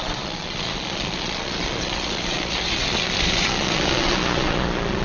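Heavy rain falling as a steady hiss, with a motor vehicle's engine growing louder as it draws closer over the last couple of seconds.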